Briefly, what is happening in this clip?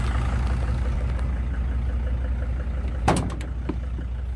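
Sprinter van engine idling steadily on its first run.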